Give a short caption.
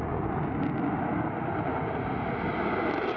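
F-35 fighter jet flying past in afterburner: a steady, loud rush of jet noise.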